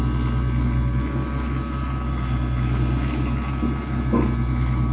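Steady low hum of room tone, with one brief faint knock or rub about four seconds in.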